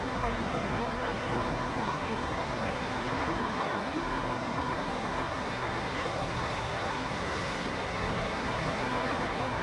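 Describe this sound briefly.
A vehicle engine idling steadily, with a low pulsing rumble, under the chatter of a crowd.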